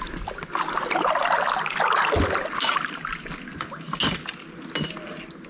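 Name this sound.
water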